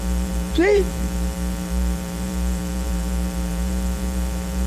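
Steady electrical mains hum with a stack of evenly spaced overtones, running unchanged through the pause after one short spoken word.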